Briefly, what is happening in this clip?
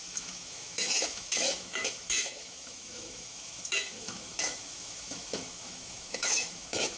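A steel spoon stirring cabbage thoran in a stainless steel pan, scraping and clinking against the metal in irregular clusters of sharp strokes, over a faint steady sizzle of the cabbage and grated coconut cooking.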